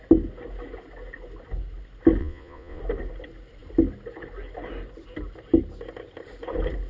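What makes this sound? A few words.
water slapping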